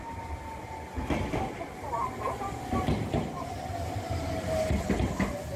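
Kagoshima City Tram car 1017 approaching and running past over ballasted track, its wheels clacking over rail joints in a slow clickety-clack, about five knocks, with a steady tone that slowly falls in pitch.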